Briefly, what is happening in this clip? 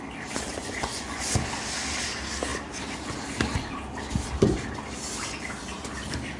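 Handling of a Blu-ray's thin cardboard slipcase and digipack: soft rustling as the case slides out, with several light knocks of cardboard on the tabletop.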